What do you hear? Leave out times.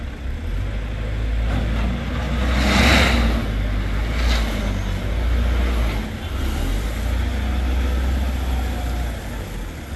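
A heavy vehicle engine running with a steady low rumble.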